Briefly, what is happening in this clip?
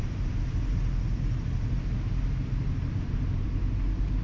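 Mazda Roadster (ND) on the move: a steady low rumble of engine and road noise.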